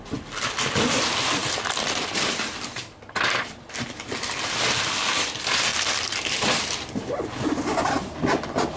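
Cardboard and packing material crinkling and rustling as hands dig through a large cardboard shipping box, with a brief lull about three seconds in.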